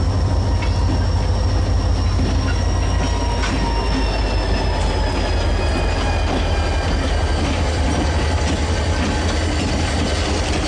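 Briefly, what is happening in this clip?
Freight train cars rolling past on the rails, their wheels squealing in a thin, steady high tone over a heavy low rumble, with scattered clicks of wheels over the rail.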